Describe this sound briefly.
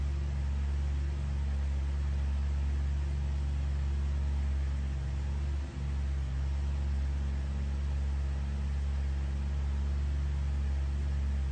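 BMW E92 M3's S65 4.0-litre V8 idling steadily while still cold, on its first start after six months standing.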